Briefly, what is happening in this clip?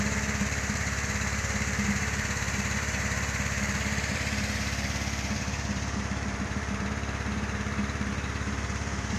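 Petrol-engine inflator fan running steadily, blowing cold air into a hot-air balloon envelope during cold inflation.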